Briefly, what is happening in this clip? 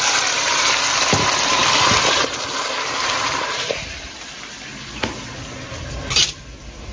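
Food sizzling in a hot frying pan.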